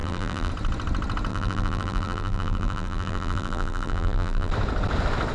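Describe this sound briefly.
Kubota diesel engine of a small outrigger fishing boat running steadily under way, with wind rumbling on the microphone and waves splashing in a rough sea.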